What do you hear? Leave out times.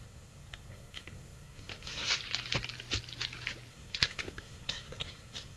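Red deer grazing and chewing close to the camera.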